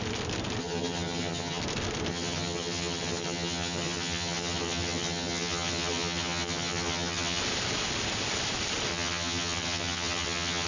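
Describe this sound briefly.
Heavy rain beating on a moving car's roof and windshield, with tyre hiss from the wet road: a dense, steady hiss.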